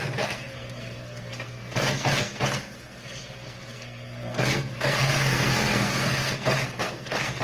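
Industrial flatbed lockstitch sewing machine stitching in three runs: a short one at the start, another about two seconds in, and a longer one from about four and a half seconds in to near the end. Its motor hums steadily in the pauses between runs.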